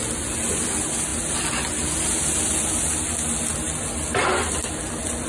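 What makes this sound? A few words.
metal clink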